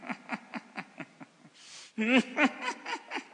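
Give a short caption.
A man chuckling softly in quick repeated pulses of breath and voice.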